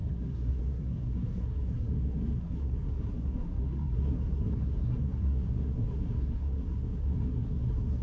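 Steady low rumble of a car driving along a road, engine and tyre noise heard from inside the cabin, with a faint steady whine over it.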